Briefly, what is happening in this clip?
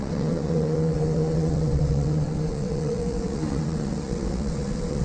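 A motor running steadily: a low rumble with a constant hum, over quiet city-street background noise.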